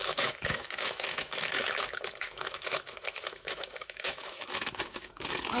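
Tissue paper rustling and crinkling as it is unfolded and pulled back by hand, a dense string of crackles with one sharper snap about four seconds in.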